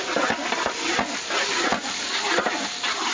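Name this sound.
frying food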